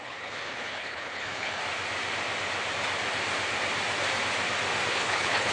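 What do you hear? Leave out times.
MLW FPA-2U diesel locomotive coming toward the listener along the track.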